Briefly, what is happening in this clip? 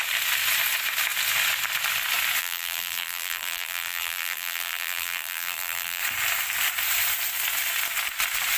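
Wet leafy greens sizzling and crackling loudly in hot garlic oil in a wok, just after being tipped in to stir-fry.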